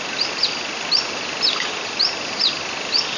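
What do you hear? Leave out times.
Swamp ambience.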